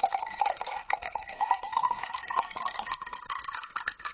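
A drink being poured from a glass bottle into a tall drinking glass, glugging quickly and unevenly, its pitch rising steadily as the glass fills.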